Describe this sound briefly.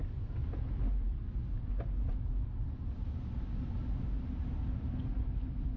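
Wind buffeting the microphone of an action camera on a moving bicycle, with a steady low rumble from the ride.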